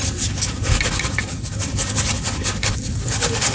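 Wet soil being sifted through a round sieve shaken in a basin of muddy water: a continuous run of fine gritty scraping and swishing as the mud is rubbed through the mesh.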